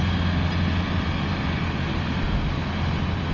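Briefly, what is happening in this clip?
A Stadler GTW diesel-electric commuter train pulls away and recedes down the track; its steady low engine drone slowly fades.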